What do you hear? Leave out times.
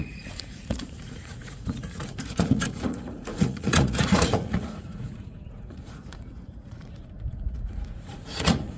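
Irregular clicks, knocks and light rattling of parts being handled as a replacement fan control board is fitted back into a mini-split unit.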